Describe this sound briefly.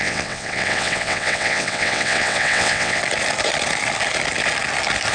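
Plastic wheels of a toy Thomas train engine, pushed by hand, rolling over a rough concrete wall top: a continuous grinding rattle.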